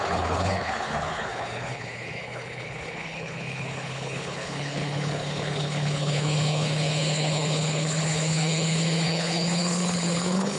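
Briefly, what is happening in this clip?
Turbocharged diesel pickup truck engine at full throttle pulling a sled.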